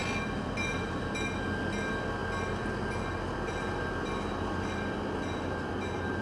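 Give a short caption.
Passenger train with its locomotive rolling past on the adjacent track, the rumble of engine and coaches growing steadily louder as it draws level.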